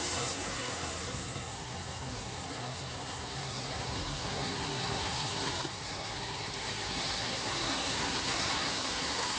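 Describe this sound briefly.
Engines of vintage tractors running steadily as a line of them drives past one after another.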